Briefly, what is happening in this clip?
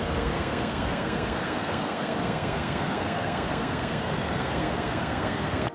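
Mountain river rushing through rocky rapids, a steady dense sound of fast white water.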